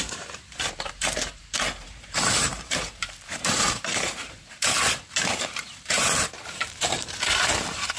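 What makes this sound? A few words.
shovel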